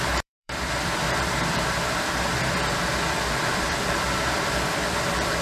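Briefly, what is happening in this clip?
Steady hum and hiss of laboratory ventilation.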